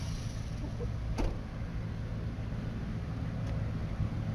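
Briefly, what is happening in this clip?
Car engines running close by.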